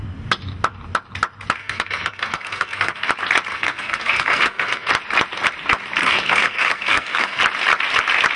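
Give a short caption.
Theatre audience applauding.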